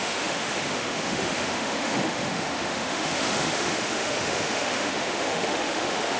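Sea surf washing steadily onto a pebble beach, a continuous hiss that swells slightly about three seconds in.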